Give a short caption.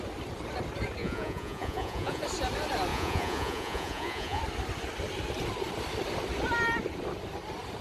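Small waves breaking and washing up on a sandy beach, under a steady babble of many beachgoers' voices and children's shouts from the water.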